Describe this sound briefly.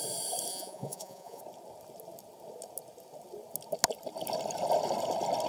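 Scuba diver breathing through a regulator underwater.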